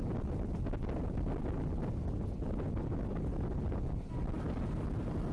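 Strong wind buffeting the microphone from a moving passenger train, with the train's running rumble underneath, loud and steady throughout.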